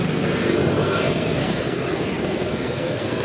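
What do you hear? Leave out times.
Motorcycle engine running steadily on the move, with an even rush of road and wind noise.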